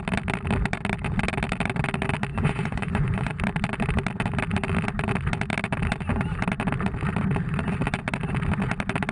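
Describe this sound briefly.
Steady rush of wind over a bike-mounted GoPro's microphone, mixed with the rolling noise of a mountain bike's tyres, as the bike moves at speed.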